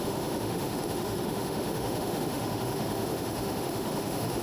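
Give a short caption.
Multi-head Yonthin embroidery machine running, its needle heads stitching in a fast, steady mechanical rhythm.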